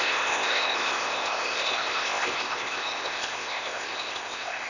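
Steady nature ambience of running water with a high, fast insect-like chirring and a thin steady high tone, slowly fading out.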